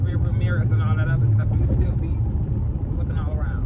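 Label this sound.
car interior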